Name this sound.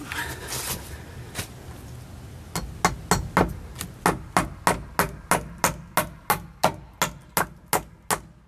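hammer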